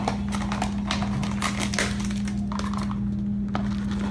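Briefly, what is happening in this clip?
Clear plastic tub of shredded cheese handled and tipped over a pan.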